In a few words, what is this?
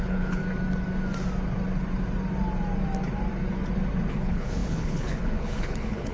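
siren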